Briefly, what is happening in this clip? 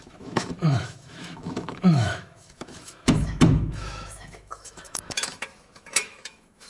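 Ratchet wrench clicking in quick runs, tightening the nuts on metal pipe straps that clamp a PVC pipe to steel strut channel.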